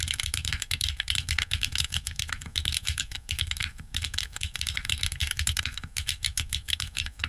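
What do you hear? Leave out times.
Fast, continuous typing on a mechanical keyboard fitted with SWK F3 switches, in an aluminium-plate Geon Frog Mini with no foam and ABS doubleshot keycaps: a dense run of key strokes broken by a few short pauses.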